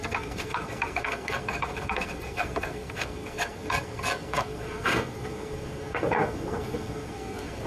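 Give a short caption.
Hand-pushed flat chisel paring small cuts in the tang inlet of a wooden rifle stock: a run of light clicks and scrapes.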